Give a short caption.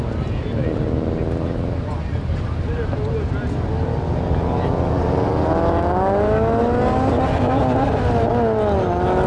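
Car engines rumbling at a street-race start line.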